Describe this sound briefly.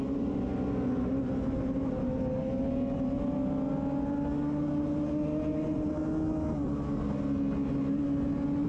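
Racing motorcycle engine running hard at high revs, its pitch climbing slowly, falling away and climbing again.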